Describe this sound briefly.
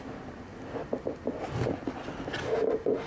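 Camera retail packaging being handled and opened: a cardboard sleeve and a clear plastic display case scrape and rustle in irregular spells, with a few sharp clicks.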